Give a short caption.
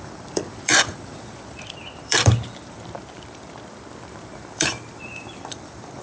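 A metal utensil knocking against a small metal cooking pot while stirring shoots in boiling water: about five sharp clacks spread out.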